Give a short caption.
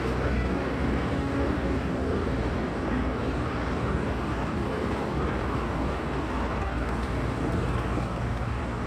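Fendt Favorit 926 Vario tractor engines running steadily under way.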